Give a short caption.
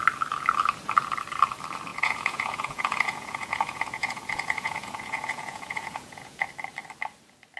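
Espresso machine pulling a shot through a bottomless portafilter: espresso spluttering and streaming into the cup over a steady whine.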